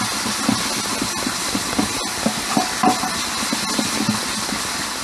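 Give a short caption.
Food sizzling in a frying pan with a steady hiss, while a utensil stirs it and knocks against the pan in many short, irregular taps.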